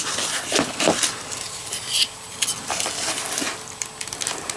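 Jump starter's jumper cables being handled: two sharp clicks about a second in, then faint rustling and light handling noise.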